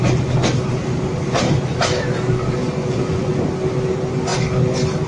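Passenger train running on its track, heard from aboard the coaches: a steady rumble with sharp wheel clacks over rail joints, in pairs about half a second apart, three times.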